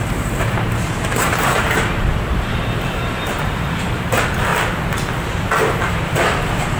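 Footsteps scuffing on a gritty bare concrete floor: a few short, irregular scrapes over a steady low rumble.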